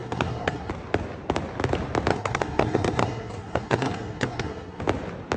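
Fireworks and firecrackers going off: a rapid, irregular string of sharp bangs and pops, several a second.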